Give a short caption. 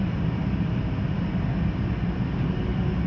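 Steady low rumble of a Sounder commuter train rolling along the rails, heard from inside the bilevel coach, while a BNSF intermodal freight train passes close alongside on the next track.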